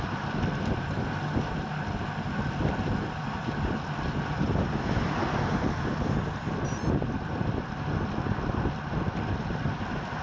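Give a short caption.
Steady wind rush over the microphone of a camera mounted on a road bicycle ridden at about 22 mph, with road noise underneath.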